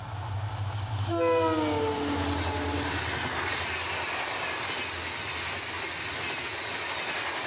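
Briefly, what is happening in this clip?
EMD WDP4B diesel locomotive passing at speed.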